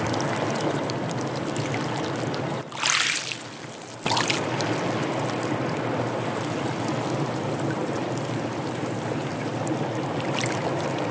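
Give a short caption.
Steady, faint rush of seawater washing and trickling over rocks, with a few short hissing splashes.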